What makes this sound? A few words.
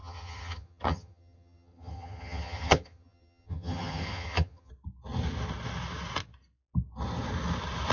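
kinetic sand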